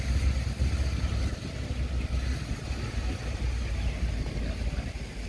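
Pick-up truck on the move: engine and ride noise making a steady low rumble.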